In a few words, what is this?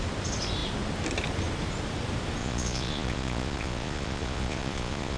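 bird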